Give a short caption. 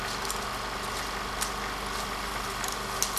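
Car engine idling steadily.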